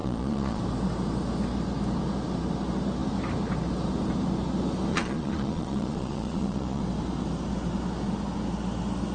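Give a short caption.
JCB backhoe loader's diesel engine running steadily at working load while it digs, with a few short sharp knocks scattered through.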